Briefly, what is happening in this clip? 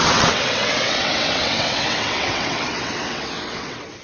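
Flower pot (anar) fountain firework burning, a loud, steady rushing hiss of sparks.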